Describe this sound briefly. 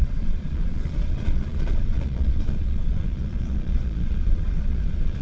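Steady low rumble of a moving passenger train, heard on board as it runs along the line.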